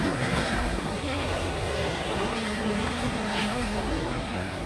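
Electric pillar drill press running with a steady hum while drilling a truck brake shoe, over a constant mechanical background noise. A short metallic click comes about three and a half seconds in.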